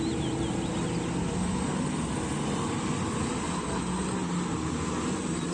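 Diesel engine of a large mining haul truck (Komatsu HD785 type) running steadily under load as the loaded dump truck drives along a dirt haul road, a deep even drone with tyre and road noise.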